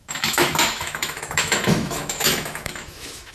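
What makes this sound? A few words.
cat toy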